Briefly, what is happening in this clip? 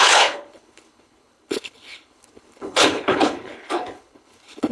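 Clear plastic refrigerator door bins and shelves being pulled out and handled: a series of plastic knocks and scraping rattles in separate bursts.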